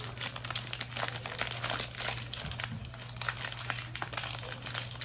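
A small printed wrapper crinkling and crackling as it is crumpled and picked open by hand, in quick irregular crackles, over a low steady hum.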